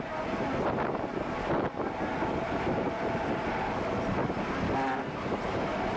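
BMW M3's engine running at track speed, heard from inside the cabin, mixed with steady wind and road noise.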